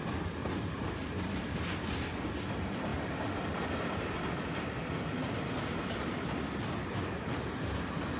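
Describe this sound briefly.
Container freight wagons rolling past at close range, with steady wheel-on-rail rumble and rhythmic clickety-clack knocks as the wheelsets cross rail joints.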